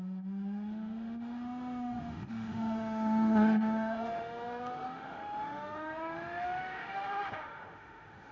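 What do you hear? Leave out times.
Ferrari F12 TDF's V12 engine accelerating hard, revs climbing through the gears.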